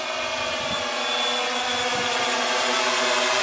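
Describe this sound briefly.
Quadcopter's electric motors and propellers whining, several tones sliding up and down in pitch as it manoeuvres.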